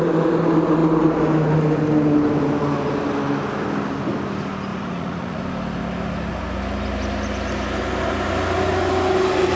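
Intercity bus's diesel engine running at highway speed along with tyre noise as the coach approaches. The engine note shifts about halfway through as a deeper rumble comes in, and the sound grows louder again near the end as the bus draws near.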